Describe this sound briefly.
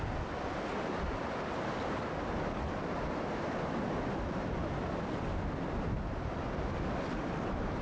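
Surf washing up a sandy beach and over the shallows, with wind buffeting the microphone.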